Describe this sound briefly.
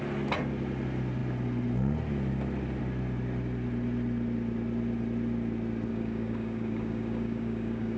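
Off-road truck engine revving up and down again and again as the truck works through deep snow.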